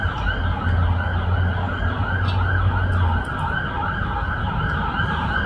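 Emergency-vehicle siren sounding a fast yelp, rising and falling about three times a second, over a low steady hum.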